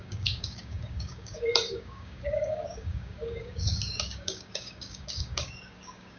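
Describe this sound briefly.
Tarot cards being shuffled and handled.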